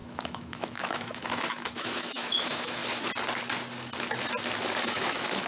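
A clear plastic bag of decorative moss crinkling and crackling as it is handled. The crackles are sparse at first and become dense about one and a half seconds in.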